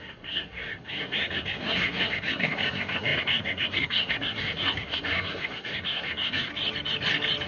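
A black drawing stick scribbling fast zigzags across paper: a quick, continuous scratchy rubbing made of many short back-and-forth strokes.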